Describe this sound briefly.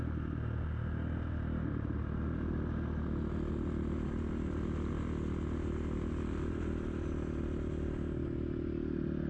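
Dual-sport motorcycle engine running while riding, heard from on the bike, its pitch rising and falling with the throttle.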